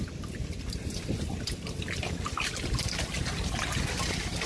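Wind buffeting the microphone over choppy river water, with a steady low rumble and many small scattered clicks and knocks.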